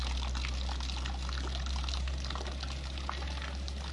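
River water flowing and trickling at the bank, over a steady low rumble.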